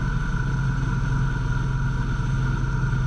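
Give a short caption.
Motorcycle engine running at a steady cruise, its pitch shifting a little a few times, over an even rush of wind and road noise.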